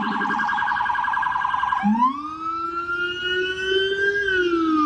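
Police car siren sounding a rapid warbling yelp, then about two seconds in switching to a slow wail that rises and then falls.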